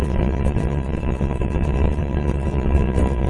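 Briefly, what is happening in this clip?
UH-60 Black Hawk helicopter flying, heard from inside the cabin: a steady heavy rotor and twin-turbine rumble with a constant high whine from the engines and gearbox.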